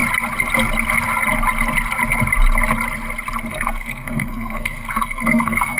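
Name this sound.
sailing dinghy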